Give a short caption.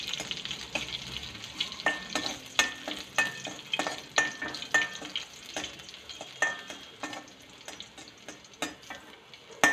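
Crushed garlic and mustard seeds sizzling in hot oil in a kadai, stirred with a perforated steel ladle. The ladle scrapes and clinks irregularly against the pan, and some strikes ring briefly.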